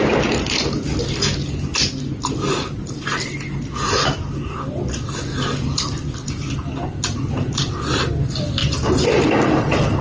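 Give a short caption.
A person chewing and sucking on curried chicken feet, with wet mouth clicks and smacks.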